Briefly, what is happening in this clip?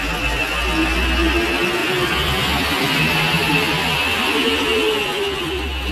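Cars and a bus driving slowly past close by: engines running over a steady low rumble of traffic noise.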